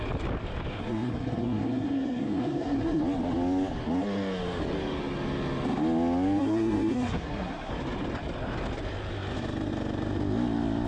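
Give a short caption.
KTM 300 SX two-stroke dirt bike engine being ridden, its pitch climbing and dropping over and over as the throttle is opened and closed through the gears.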